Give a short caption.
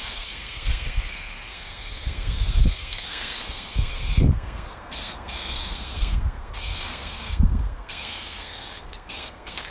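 Aerosol spray paint can spraying in long hisses, broken by many brief pauses between strokes. Occasional low thumps come between them.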